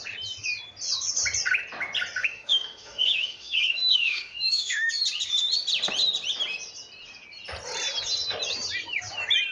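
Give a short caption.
Several songbirds singing and chirping together in dense, overlapping quick whistled phrases and trills, with a few brief lulls.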